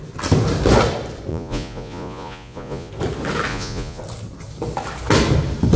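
Handling noise from unpacking a motorcycle top box: packaging rustling, with a few sharp knocks and thuds, the loudest about half a second in and near the end.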